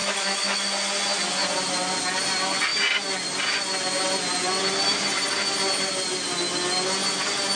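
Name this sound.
orbital sander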